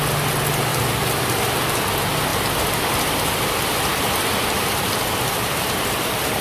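Heavy rain pouring onto a minibus, heard from inside the cabin as a steady rushing hiss.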